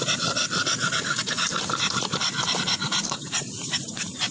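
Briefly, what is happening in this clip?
French bulldog panting with its mouth open while biting and chewing leaves off a potted plant, the stems and leaves rustling, heard as a dense crackle of small clicks over the breathing.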